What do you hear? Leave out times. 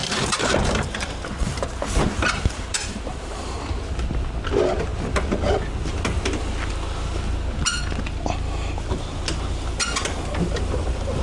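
Scrap metal being handled and loaded onto a truck.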